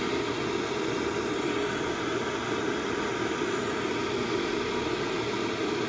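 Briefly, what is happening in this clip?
Handheld gas torch burning with a steady blue flame, a constant rushing hiss that does not change, while it heats a metal head pin to fuse vitreous enamel frit onto it.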